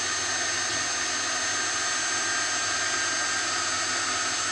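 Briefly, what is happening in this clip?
Steady background hiss and low hum with faint steady high tones, like a fan or electrical noise, unchanging throughout.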